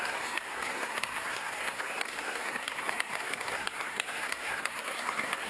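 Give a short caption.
Audience applauding.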